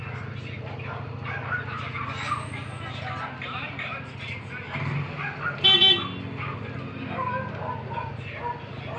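A vehicle horn gives a short, loud double toot about five and a half seconds in. It sounds over a steady low hum and background voices.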